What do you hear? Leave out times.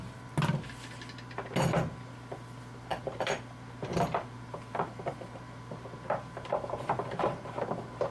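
An angle grinder, its grinding discs and a small metal wrench being packed into a hard plastic tool case: irregular clunks, clatters and rattles of metal against plastic.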